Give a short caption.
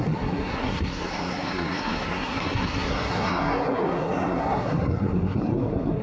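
Tractor engine running steadily under load while pulling a tillage implement across a ploughed field, with wind rumbling on the microphone.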